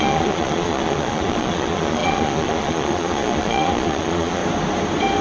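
An IPL (intense pulsed light) machine running with a steady loud whir from its cooling system. Four short beeps come at even spacing, about one every one and a half seconds, as the handpiece fires its light pulses.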